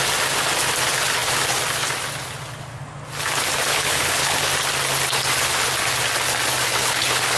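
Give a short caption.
Steady rush of splashing water from a garden waterfall and stream.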